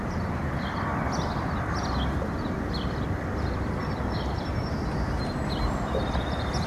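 Outdoor park ambience: a steady low rumble with many short, high bird chirps scattered throughout.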